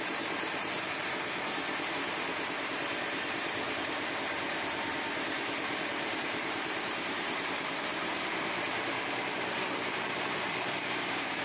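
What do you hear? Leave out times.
Sawmill saw running steadily and loudly as a teak block is fed through it, a dense, even machine noise with a faint hum underneath.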